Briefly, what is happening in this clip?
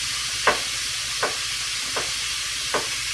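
Butter sizzling steadily in a hot frying pan.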